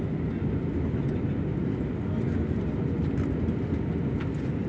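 Steady low rumble of an airliner's cabin in flight: jet engine and airflow noise heard from a window seat over the wing, on descent to land.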